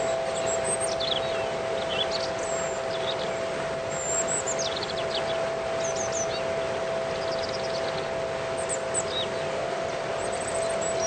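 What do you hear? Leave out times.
A crystal harp of quartz crystal singing bowls rings with several long held notes overlapping. Many short bird chirps sound above it, over a steady rush of water from a small cascade.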